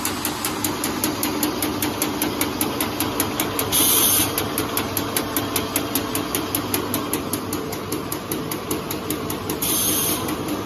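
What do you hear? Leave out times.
A C330 sharp V-bottom paper bag making machine running in production: a steady, fast mechanical clatter of its rollers and forming gear.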